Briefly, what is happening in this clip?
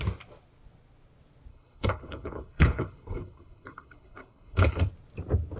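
A black bear knocking and shoving a large slatted wooden box around: a string of irregular wooden knocks and thuds with some scraping.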